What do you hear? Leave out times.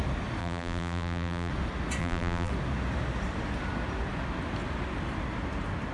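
Steady low rumble of city street traffic with a long low-floor tram rolling past on its track.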